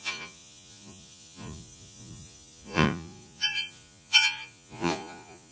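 Scattered metal clinks and knocks as a boat propeller and its nut and washers are slid off a mud motor's shaft and handled, about five in all, two of them ringing briefly.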